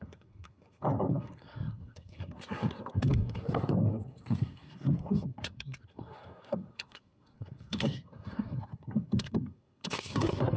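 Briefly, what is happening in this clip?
Lumber being handled and knocked against an OSB roof deck, irregular knocks and footsteps on the sheathing.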